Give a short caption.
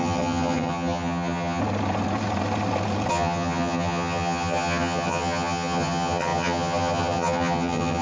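A machine's motor running steadily with a hum.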